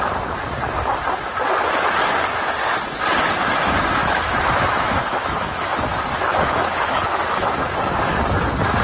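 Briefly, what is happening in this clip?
Skis running over packed, groomed snow, a continuous scraping hiss that swells and eases as the skier turns, with wind rumbling on the microphone.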